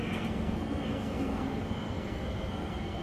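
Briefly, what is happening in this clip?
Inside a Kawasaki Heavy Industries C151 metro car standing at a platform: a steady hum and low rumble from the stationary train under passenger voices.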